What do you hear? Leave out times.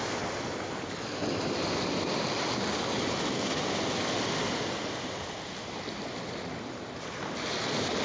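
Small Gulf of Mexico waves breaking and washing up onto a sandy beach.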